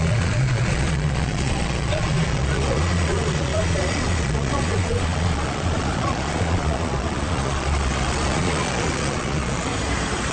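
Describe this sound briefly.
Steady road traffic.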